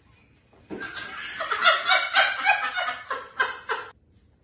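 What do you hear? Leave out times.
Several sharp slaps.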